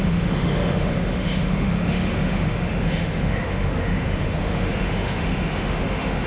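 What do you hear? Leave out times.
Diesel engine of a six-wheel tipper truck running steadily at low revs as the truck moves slowly along a dirt road.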